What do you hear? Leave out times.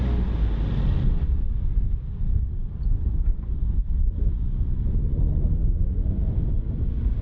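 Classic car engines running: a steady low engine drone.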